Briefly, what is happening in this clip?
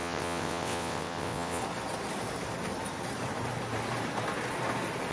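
Toy model trains running on three-rail tinplate track: a steady rumble of wheels on the rails, with a low steady hum underneath.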